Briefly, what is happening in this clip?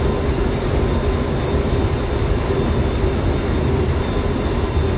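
Semboku Rapid Railway 5000 series electric train running between stations, heard inside the passenger car: wheel and track rumble with the thin whine of its Hitachi GTO-VVVF inverter traction motors.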